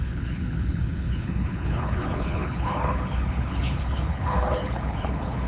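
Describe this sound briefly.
Outdoor ambience: a steady low rumble.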